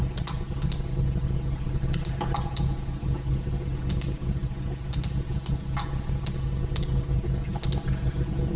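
Scattered clicks of a computer mouse and keyboard, some in quick pairs, over a steady low hum.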